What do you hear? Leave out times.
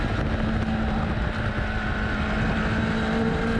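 Inline-four superbike engine running hard around a race track, its pitch rising and falling as the rider works through the gears and brakes, over heavy wind rush on the onboard microphone.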